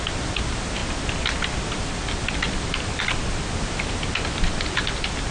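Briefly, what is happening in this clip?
Computer keyboard being typed on: faint, irregular key clicks in quick runs with short pauses between them.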